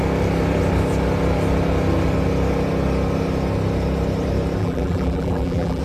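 An engine running steadily, a low even hum with a few unchanging tones.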